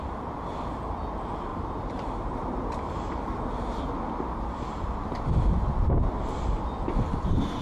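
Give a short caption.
Wind rumbling on the microphone outdoors.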